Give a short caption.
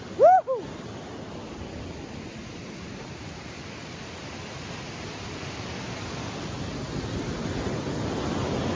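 Waterfall pouring over rock slabs into a pool.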